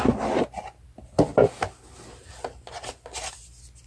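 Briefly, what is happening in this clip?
Unboxing handling noise: a rigid cardboard gift box and a cloth drawstring dust bag being handled, with intermittent rustling, scraping and a few sharper knocks.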